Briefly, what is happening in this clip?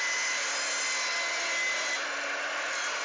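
Evolution R255SMS sliding mitre saw's motor spinning up.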